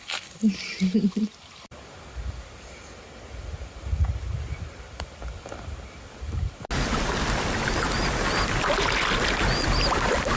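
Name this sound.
voice and water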